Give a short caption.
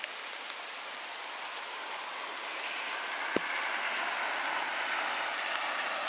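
Steady rain falling, an even hiss.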